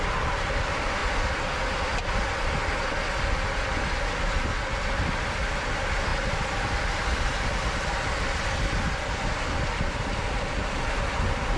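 Steady rush of wind on the microphone with tyre and road noise from a road bicycle riding at race speed, a faint steady hum underneath.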